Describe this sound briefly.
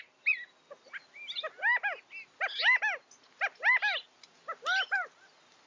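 California quail calling: short, arched call notes in quick clusters.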